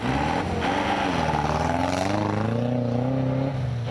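Off-road rally-raid car passing close by at speed on a snowy special stage, engine revving hard. The engine pitch dips, then climbs and holds before the sound fades near the end.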